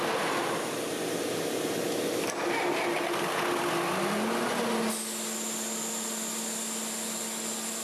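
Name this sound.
air compressor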